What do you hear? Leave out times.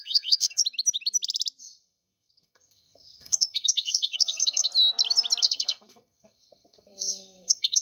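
European goldfinch singing.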